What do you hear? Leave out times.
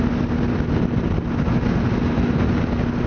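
Motorcycle engine cruising at steady highway speed, a steady engine note under heavy wind rush on the camera microphone.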